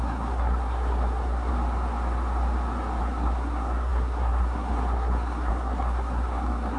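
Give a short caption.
Whirlpool Duet Steam front-load washer spinning its drum at the maximum 1300 RPM spin speed: a steady motor hum and whir of the drum at high speed.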